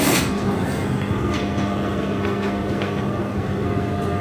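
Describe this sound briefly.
Steady hum of idling industrial sewing machine motors, with a few brief knocks and rustles as fabric is handled at the machine.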